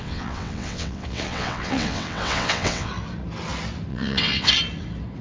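A woman breathing hard and gasping in fear, over a steady low hum, with a short metallic clink about four and a half seconds in.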